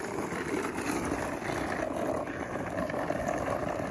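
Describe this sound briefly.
Ball-bearing wheels of a carrinho de rolimã (soapbox cart) rolling fast down rough asphalt: a loud, continuous grinding rumble, picked up close to the wheels from on the cart.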